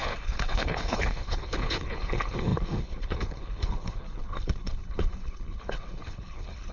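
Steady low rumble of wind and sea motion aboard a small wooden boat, with many scattered sharp knocks and clicks, thickest about half a second in.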